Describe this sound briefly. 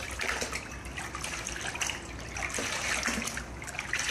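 Water splashing and sloshing in a plastic basin as a long bundle of wet human hair extensions is repeatedly plunged, squeezed and lifted, with water streaming off the hair back into the basin.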